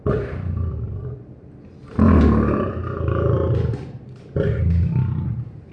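A lion roaring: four loud, drawn-out roars in a row, each a second or two long and about two seconds apart.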